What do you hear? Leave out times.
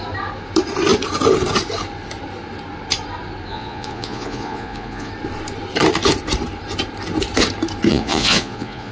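Unboxing sounds: scattered sharp clicks and scrapes as a snap-off utility knife cuts the packing tape on a cardboard box and the flaps are opened.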